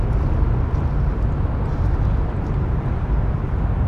molo Audace, Trieste, Italy - sea gull
morning sea hearers / seerers
project ”silent spaces”